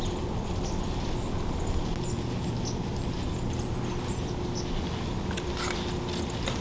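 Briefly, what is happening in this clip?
Outdoor field ambience: a steady low rumble with a faint hum underneath, and short, faint, high bird chirps scattered through.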